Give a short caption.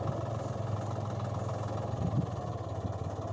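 Tractor engine running steadily at an even pace, with a few low thumps along the way.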